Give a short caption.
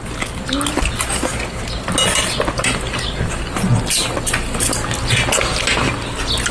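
Eating noises from a plate of rice and noodles.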